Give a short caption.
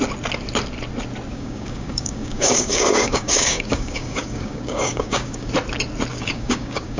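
Close-miked chewing and biting of bun cha (lettuce, grilled meat and rice noodles dipped in sauce), with many small wet mouth clicks and light crunching.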